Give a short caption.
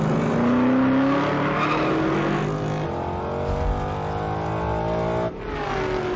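Muscle-car engines revving hard, their pitch rising and falling as they accelerate and change gear, with tyre squeal as the cars slide through turns. The sound changes abruptly several times.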